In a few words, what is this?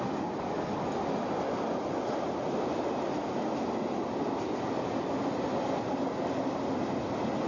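freight train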